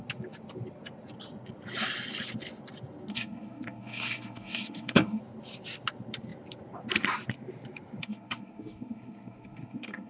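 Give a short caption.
Plastic clips of a Dell Latitude E5410 laptop's casing snapping loose as it is pried apart with a metal pick: irregular sharp clicks and cracks.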